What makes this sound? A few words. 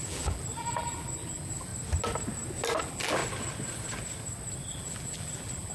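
ladder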